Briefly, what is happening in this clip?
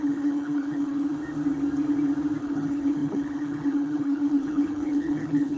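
BLV MGN Cube 3D printer printing at high speed: its stepper motors and cooling fan give a steady, loud hum and whir, with faint ticks from the print head's rapid moves.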